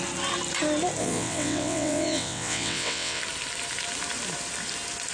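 Country chicken pieces sizzling and crackling in hot oil in a large aluminium pot.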